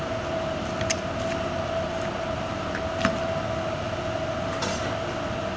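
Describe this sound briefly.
A knife scoring raw seasoned croaker fish and chicken, its blade now and then clicking sharply against the plastic plate, over a steady mechanical hum with a constant tone.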